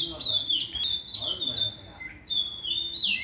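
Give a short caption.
Birds chirping: short falling chirps repeated over and over in a regular pattern, over a steady thin high tone.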